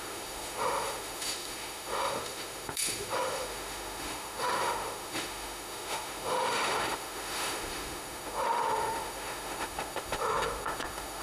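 Rock climber breathing hard while climbing: short, forceful exhales every second or two. Two sharp clicks stand out, one about two and a half seconds in and one near the end.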